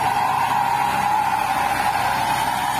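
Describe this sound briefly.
Light diesel dump truck's engine working as it climbs past.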